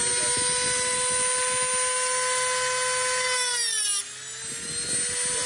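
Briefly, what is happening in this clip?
Small corded rotary tool with a cutoff disc running at a high, steady whine while cutting through a metal finger ring.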